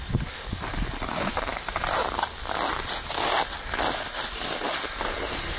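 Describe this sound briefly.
Indistinct voices of people on a ski slope over a steady outdoor hiss.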